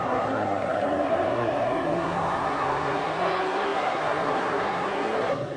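Saleen S-351's 351-cubic-inch V8 exhaust during a chassis-dyno pull, the engine note climbing steadily in pitch as the revs rise. About five and a half seconds in, the throttle closes and the level and pitch drop suddenly.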